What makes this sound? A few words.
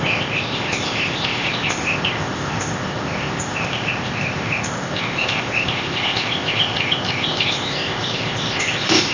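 bow shot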